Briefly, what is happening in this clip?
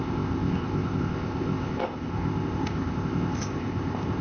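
Steady mechanical room hum.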